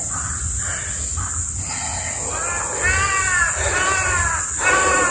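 Crow cawing: a run of drawn-out caws, three clear ones in the second half, each under a second long.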